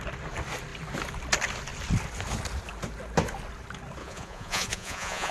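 Steady wind and water noise on a small boat, broken by a few separate knocks and clicks.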